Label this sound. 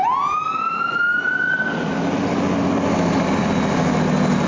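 siren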